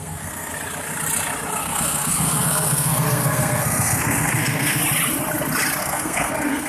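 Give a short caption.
A diesel-electric locomotive approaching and passing close by.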